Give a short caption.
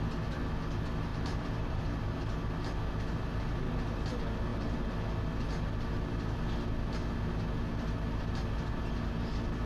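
Steady hum of a stationary MC6001 electric railcar's onboard equipment.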